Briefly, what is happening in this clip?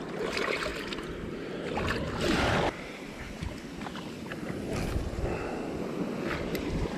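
Shallow ocean surf washing up the sand and swirling around a wader's legs.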